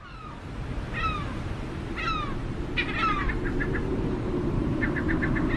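Seagulls calling: several falling cries about a second apart, then quick runs of short clipped notes, over a steady low rumble of ambience.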